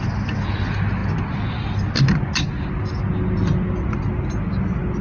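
Two sharp metal clinks a moment apart, about two seconds in, as the finned cylinder head of a two-stroke bicycle engine is handled and set down onto its cylinder studs, over a steady low background rumble.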